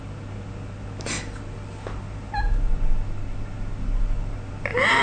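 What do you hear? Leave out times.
A woman stifling laughter behind her hand.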